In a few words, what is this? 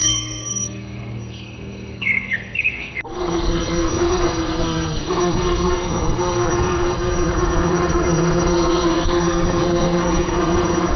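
honeybees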